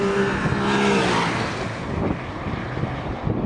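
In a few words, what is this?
car engine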